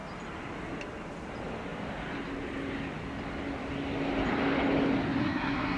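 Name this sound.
jet airliner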